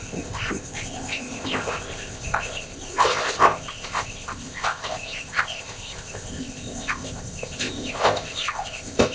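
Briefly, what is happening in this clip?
Broiler chickens clucking and calling.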